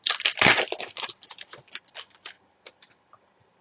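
Trading cards being handled and flicked through in the hands: a quick flurry of card snaps and rustles, loudest about half a second in, thinning to scattered clicks and stopping about three seconds in.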